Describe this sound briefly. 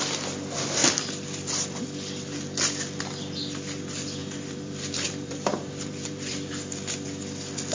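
Dry flatbread being torn and crumbled by hand over a metal tray, with scattered soft crackles and clicks, over a steady low hum.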